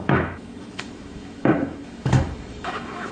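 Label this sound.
objects on table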